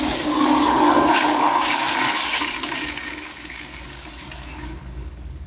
Sound effects > Objects / House appliances
WATRPlmb-Samsung Galaxy Smartphone, CU Pushbutton Sloan Toilet Flush Nicholas Judy TDC
A push-button sloan toilet flush. Recorded at Best Buy.
button, flush, Phone-recording, push, pushbutton, toilet